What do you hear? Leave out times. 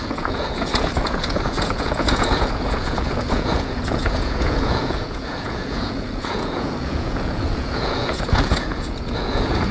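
Mountain bike being ridden down a dirt trail.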